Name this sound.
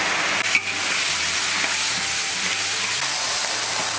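frying food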